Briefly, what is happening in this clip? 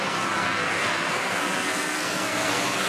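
A pack of dirt-track stock cars racing, several engines running hard at once, their pitches rising and falling as the cars go through the turns.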